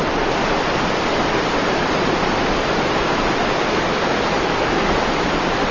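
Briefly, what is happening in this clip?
Steady rush of flowing river water.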